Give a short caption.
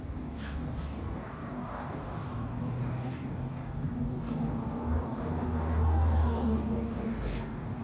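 Road traffic.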